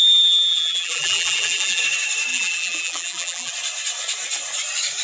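A shrill whistle held steady for about a second and a half, then dropping to a lower, slightly falling note for about two seconds, over a constant hiss of crowd noise.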